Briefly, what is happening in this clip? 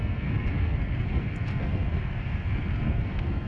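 Steady wind noise over the microphone and road rumble from a road bicycle ridden at race speed.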